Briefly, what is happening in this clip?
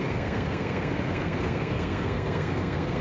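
Steady, loud cabin rumble of an MD-83 airliner descending to land: airflow over the wing with its flaps extended, and the hum of the rear-mounted Pratt & Whitney JT8D engines.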